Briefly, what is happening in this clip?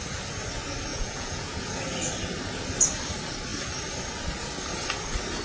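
Forest ambience: a steady hiss with faint high-pitched insect calls and a few short high chirps.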